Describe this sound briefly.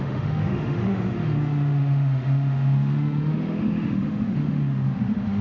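Lamborghini Aventador V12 engines revving and accelerating past on the street. The pitch climbs and drops again and again with the gear changes.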